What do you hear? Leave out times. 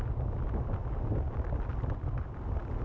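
Wind buffeting the microphone of a camera on a racing bicycle moving at speed: a loud, steady, low rumble of wind noise.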